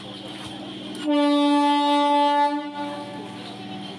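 Electric suburban train's horn sounding one steady, single-pitched blast of about a second and a half, starting a little over a second in, over a steady hum.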